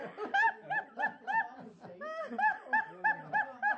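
High-pitched laughter in two runs of quick, rhythmic 'ha-ha-ha' pulses, about four to five a second, with a short break about two seconds in.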